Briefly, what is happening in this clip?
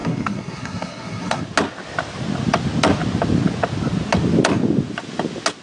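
Sharp metal clicks of a screwdriver tip tapping the retaining clip down onto the centre post of a leaf blower's recoil starter, about a dozen taps at irregular spacing, often in quick pairs.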